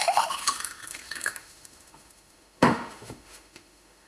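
Water pouring from a Brita filter jug into a tall glass, the splashing stream tapering off about one and a half seconds in. A single sharp knock follows a little before three seconds.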